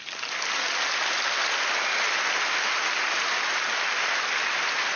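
Audience applauding: dense clapping that swells over the first second, holds steady, then cuts off suddenly near the end.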